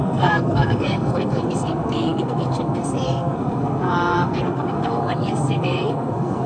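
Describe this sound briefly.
Steady engine and tyre noise of a car driving at road speed, heard from inside the cabin.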